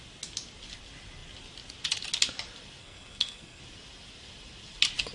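Keystrokes on a computer keyboard: a few single taps, and two short quick runs of keys, one about two seconds in and one near the end.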